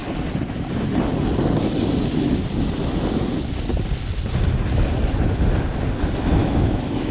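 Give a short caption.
Wind buffeting an action camera's microphone as a snowboard slides down a groomed slope, its edge scraping and hissing on the snow.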